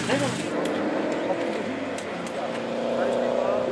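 Škoda Octavia Cup race car engine idling steadily, with a slight dip in pitch midway.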